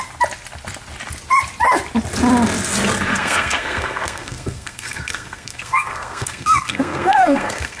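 Three-week-old puppies whining and squeaking in short, falling cries while feeding, with a lower, longer cry from about one and a half seconds in.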